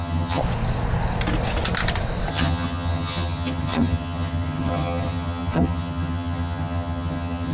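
Things being handled on a camp table: scattered light clicks and knocks of cups, plastic packaging and a stainless electric kettle, with two quick falling squeaks at about three and a half and five and a half seconds in, over a steady low rumble.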